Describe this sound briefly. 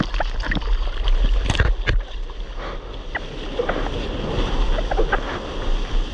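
Seawater splashing and sloshing close to the camera as a surfer hand-paddles his board through chop.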